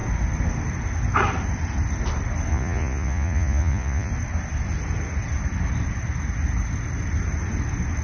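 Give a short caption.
A steady high-pitched drone of insects, such as crickets.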